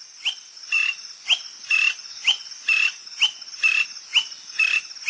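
Greater honeyguide calling: sharp notes repeated about twice a second, alternating a quick rising note with a flat one. A steady high buzz of insects runs underneath.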